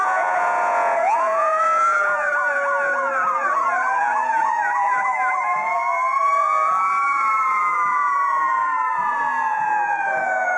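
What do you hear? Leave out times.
Several fire truck sirens sounding at once, their slow wails rising and falling over each other, mixed with rapid yelping warbles.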